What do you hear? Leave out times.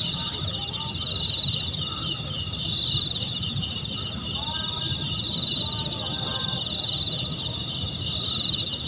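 A night chorus of crickets and other insects: steady trilling at several high pitches.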